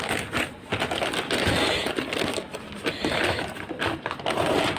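Plastic courier mailer bag crinkling and rustling in irregular crackles as it is handled and cut open with a utility knife.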